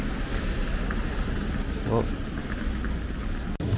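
Steady outdoor street noise with a low rumble of wind on the microphone and one brief voice sound about two seconds in. It cuts off suddenly just before the end.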